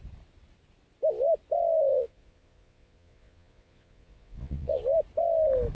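Spotted dove cooing: two phrases about three seconds apart, each a short wavering coo followed by a longer coo that falls slightly. The second phrase has a low rumble under it and a short extra note at its end.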